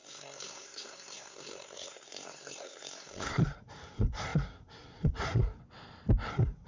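Steady hiss, then from about halfway a run of heavy thumps in pairs, about one pair a second, in a heartbeat-like rhythm.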